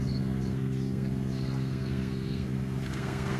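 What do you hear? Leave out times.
Steady low machinery drone from a moored warship, a stack of even hums that does not change.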